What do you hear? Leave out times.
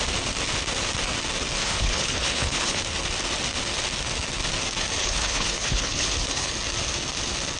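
Two indoor sparkler sticks fizzing steadily as they burn, with scattered sharp crackles.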